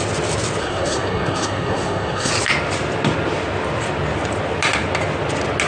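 A few light clicks and taps over a quiet room background, the sharpest about halfway through, from a jar of chili flakes being handled and shaken over a small bowl of butter and garlic.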